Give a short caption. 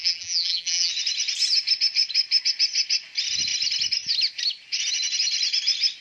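Dense, unbroken high-pitched chirping and twittering of small birds.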